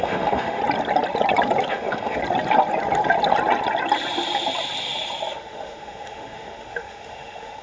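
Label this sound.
scuba breathing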